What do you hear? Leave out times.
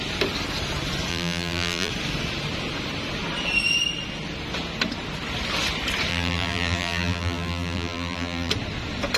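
Steady road traffic noise with occasional sharp clicks and knocks and a few brief high chirps.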